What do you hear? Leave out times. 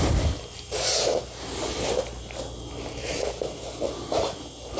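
Embroidered net fabric and taffeta rustling as hands smooth and shift the net over the skirt: a run of irregular soft swishes and rubs.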